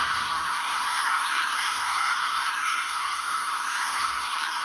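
Electric hair clippers running with a steady buzz, cutting hair close around the ear.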